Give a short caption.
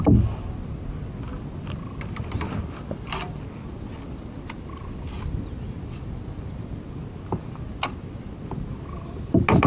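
A bass being landed and handled in a plastic kayak.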